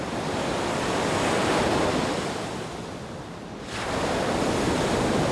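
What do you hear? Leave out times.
Sea surf breaking and washing up a sandy, rocky beach in a continuous rushing wash.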